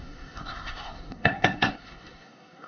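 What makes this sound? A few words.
cereal pouring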